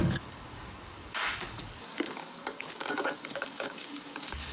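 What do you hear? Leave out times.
Irregular metallic clicks, taps and knocks of tools and metal parts being handled while a motorcycle rear shock absorber is worked on.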